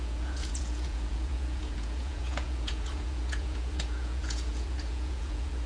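Scattered soft clicks and smacks of fried chicken being picked apart by hand and eaten, irregular and a few to the second, over a steady low electrical hum.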